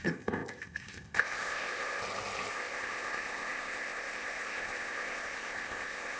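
A couple of light knocks from a wooden spoon in a stainless steel pot, then, after a sharp click about a second in, the onion-and-tomato masala simmering steadily in water in the pot.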